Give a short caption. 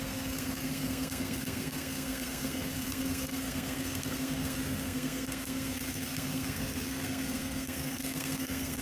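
CO2-shielded flux-cored arc welding on a root pass: the arc crackles and sizzles steadily without a break, over a steady low hum.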